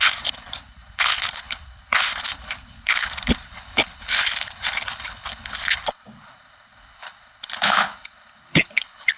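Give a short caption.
Slime being squeezed and pressed by hand, giving runs of sharp crackles and pops.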